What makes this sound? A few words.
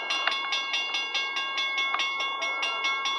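crossing bell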